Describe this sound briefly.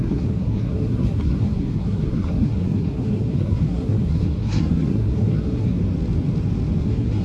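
Steady low rumble of a jet airliner's engines and rushing air heard inside the cabin, on descent for landing with the flaps extended. A few faint clicks sound over it.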